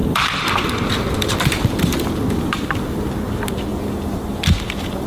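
Dry wooden poles and deadfall branches being handled and set down: sharp knocks and cracks of wood on wood and snapping twigs, the loudest about a third of a second in, then a single heavy thud of a log landing about three-quarters through.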